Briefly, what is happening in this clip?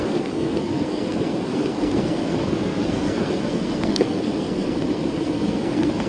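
Strong wind buffeting the action camera's microphone: a steady rush of wind noise with no let-up.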